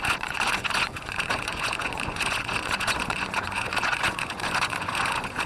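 Continuous rattling and jolting from a bicycle-mounted camera as the bike is ridden over rough ground, with wind rushing over the microphone.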